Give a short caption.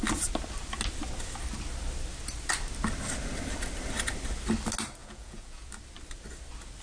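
Small plastic clicks and handling noise as a handheld scanner's circuit board is pried loose from its plastic housing.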